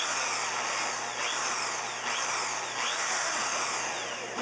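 Corded electric drill boring into a plastic bottle cap, the trigger squeezed in short bursts about five times. Each burst speeds up quickly, then the whine falls away as the motor winds down.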